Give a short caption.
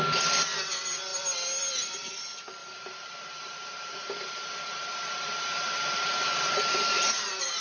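Cordless circular saw running and cutting plywood along a clamped straightedge.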